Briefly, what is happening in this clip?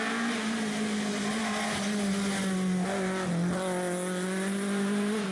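Citroën C2 R2 rally car's four-cylinder engine at full throttle.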